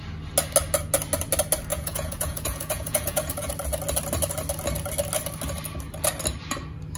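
Wire whisk beating thick fresh cream in a glass bowl: rapid strokes with the wires ticking against the glass. It starts about half a second in, stops about six and a half seconds in, and gives a few more strokes near the end.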